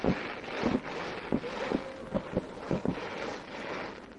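Fireworks going off close by in quick succession: a string of sharp bangs over a continuous crackling hiss of burning sparks, dying down near the end.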